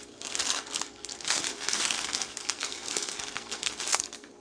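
Plastic wrapper of an instant ramen noodle packet crinkling in the hands as it is turned over and handled, in irregular rustles.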